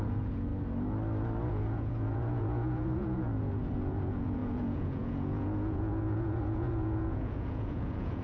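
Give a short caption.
Honda Talon 1000R side-by-side's parallel-twin engine running hard at race speed, heard from on board, its note wavering up and down with the throttle over a steady rush of wind and dirt noise.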